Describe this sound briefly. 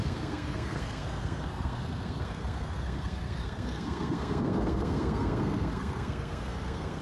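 Road traffic noise heard from a car driving through city streets.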